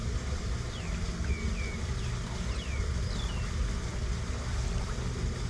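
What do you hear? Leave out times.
Steady low wind rumble on the microphone over floodwater running off a roadside storm drain.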